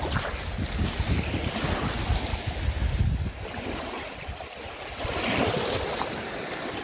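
Sea waves washing in, with wind rumbling on the microphone through the first half and easing after.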